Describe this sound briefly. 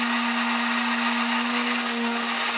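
Electric random orbit sander running steadily against a wooden frame: a constant motor hum with a gritty rasp of abrasive on wood.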